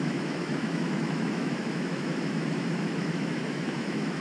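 Steady background noise: a low rumble with a fainter hiss above it, no distinct events.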